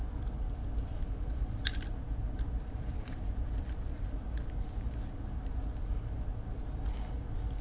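Small metallic clicks and scrapes of a precision screwdriver meeting a screw in a metal 3D-printer heater block, with gloved-hand handling noise over a steady low hum. One sharp click comes about one and a half seconds in, and a quick run of clicks near the end.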